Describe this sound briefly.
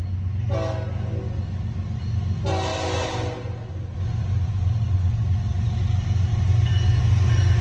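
Freight train led by GE ES44C4 and ES44AC diesel locomotives passing close by. The horn sounds a short blast.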